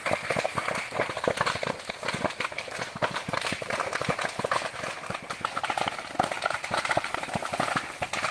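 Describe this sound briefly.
Grass and brush fire burning, with dense, continuous crackling and snapping of burning vegetation.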